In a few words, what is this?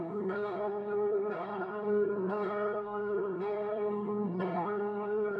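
church bells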